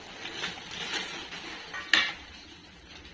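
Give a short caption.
Thin 22-gauge stainless steel plates being handled, clinking and clattering against one another.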